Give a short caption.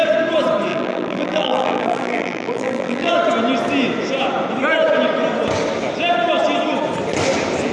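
Voices shouting in a large echoing hall through a combat-sport bout, with sharp thuds of blows landing and feet on the mat scattered among them.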